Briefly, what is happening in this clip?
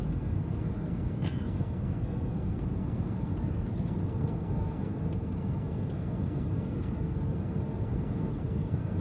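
Cabin noise of an Airbus A320ceo descending on approach, heard inside the cabin: a steady deep roar of airflow and engines. Through it runs a faint steady hum with a fainter higher tone above it, both drifting slightly lower.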